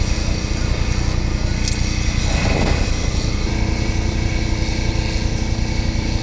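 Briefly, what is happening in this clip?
Aerial ladder fire truck's engine running with a steady drone while the ladder pipe flows water.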